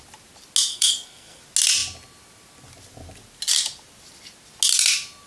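Hand wire-crimping tool working on electrical wires: five or six sharp metallic clicks and snaps, unevenly spaced, with a faint ring after two of them and light handling rustle.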